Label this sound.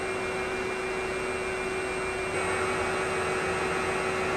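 power tool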